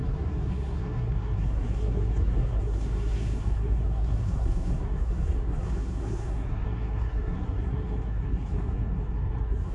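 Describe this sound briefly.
Steady low rumble of engine and road noise inside the cabin of a car driving along at road speed.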